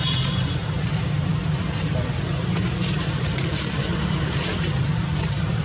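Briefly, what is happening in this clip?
Steady low outdoor rumble with indistinct distant voices, broken by a couple of faint sharp clicks.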